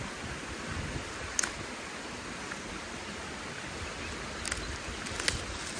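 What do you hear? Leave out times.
Fiddlehead fern stems snapping a few times, about five sharp snaps scattered over a steady rushing outdoor background noise.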